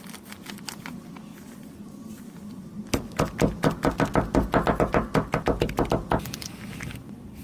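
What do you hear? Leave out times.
Thin plastic bag crinkling and rustling as it is handled with liquid lipstick inside.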